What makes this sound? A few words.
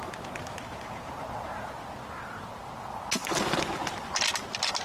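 air rifle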